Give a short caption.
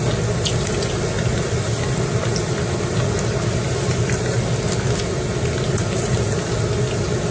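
Pieces of egg-and-potato-starch-coated chicken thigh deep-frying in hot oil: a steady, busy sizzle and bubbling with many small crackles and pops.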